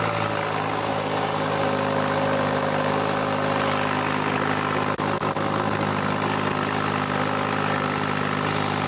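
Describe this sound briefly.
New Holland 5620 tractor's diesel engine, its fuel pump settings modified, working under load pulling a cultivator through ploughed soil.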